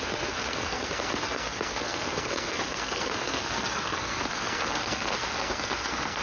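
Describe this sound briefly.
Steady rain falling on a tent, with a few louder single drops.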